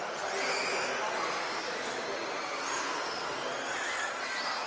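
Several radio-controlled off-road racing cars with electric motors whining as they race around a track, the pitch rising and falling as they speed up and slow down, over a steady background haze.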